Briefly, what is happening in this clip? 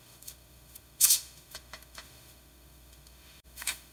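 Hands packing soft chakli dough into a brass chakli press cylinder and fitting its lid, over crinkly aluminium foil. The sound is faint handling noise with scattered short crackles and clicks.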